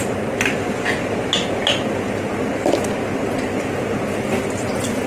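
Wet hands working soap and splashing water at a washbasin: a few short, sharp wet clicks and splashes over a faint steady hiss, most of them in the first half.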